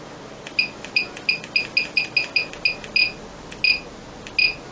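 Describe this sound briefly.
Buzzer in an Arduino Pro Mini light-switch controller giving about sixteen short, high beeps as Apple Remote buttons are pressed.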